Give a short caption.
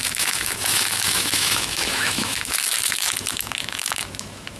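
Bubble wrap and a thin clear plastic bag crinkling as they are unwrapped and handled by hand, in fits with two short pauses.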